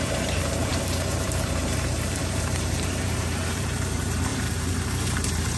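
A steady stream of just-boiled water poured from a kettle, splashing into a glass bowl over blocks of dried ramen noodles, over a steady low hum.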